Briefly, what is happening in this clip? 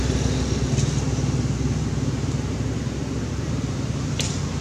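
Steady low hum of a motor vehicle's engine running, slowly fading.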